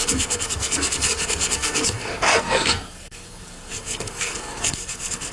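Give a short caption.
Sandpaper rubbed by hand in quick back-and-forth strokes on the metal coil-mounting post of an older Tecumseh magneto points plate, cleaning it so the coil seats smoothly.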